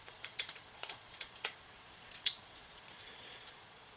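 Light, scattered clicks and ticks of a hex screwdriver and small steel screws working against carbon-fibre frame plates as the frame screws are driven. There are about ten in the first two and a half seconds, the sharpest one about two and a half seconds in.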